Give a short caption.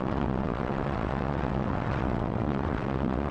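Steady road and wind noise of a vehicle cruising at highway speed, with wind buffeting the microphone.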